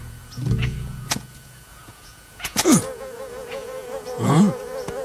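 Buzzing of flying insects, a steady wavering drone that starts about halfway through. Before it come low, held sounds and a couple of sharp knocks.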